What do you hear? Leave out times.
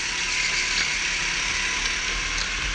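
A racing kart's motor running hard, heard from the driver's seat.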